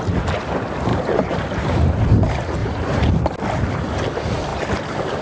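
Wind buffeting the microphone over water splashing from double-bladed paddle strokes on a stand-up paddleboard.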